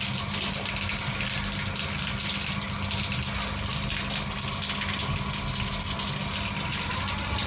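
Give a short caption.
Water running and splashing steadily in a concrete fish pond as it is drained for cleaning, over a steady low hum.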